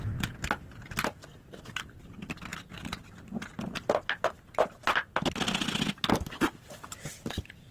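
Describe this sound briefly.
Utility knife scoring and scraping plywood, mixed with scattered clicks and knocks as plywood pieces and a steel blade are handled on a wooden bench.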